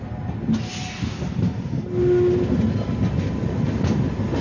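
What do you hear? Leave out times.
Passenger express train rolling out of a station and picking up speed: coach wheels clattering over rail joints and points, the clatter growing louder, heard from an open coach doorway.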